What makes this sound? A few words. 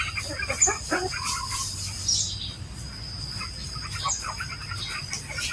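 birds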